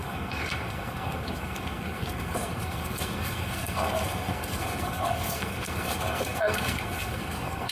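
A young horse and its handler walking on a dirt paddock, with soft hoof and boot steps and scattered short ticks. A few brief vocal sounds are heard, the loudest a short call about six and a half seconds in.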